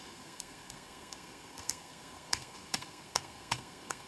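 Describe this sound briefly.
Keys on a Samsung NC10 netbook's keyboard being typed: a quiet run of about a dozen irregular key clicks.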